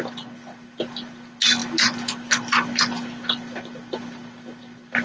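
Close-miked mouth sounds of eating: wet chewing and lip-smacking clicks. A quick run of sharp smacks comes about one and a half seconds in, with scattered softer ones before and after, over a faint steady low hum.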